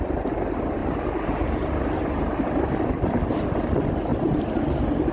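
Steady rumble of a helicopter hovering out over the sea, mixed with wind buffeting the microphone and surf breaking on rocks.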